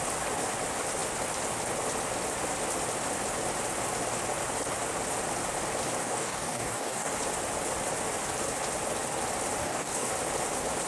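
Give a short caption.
Steady rain falling on tree leaves and garden plants, an even hiss that keeps on without letup.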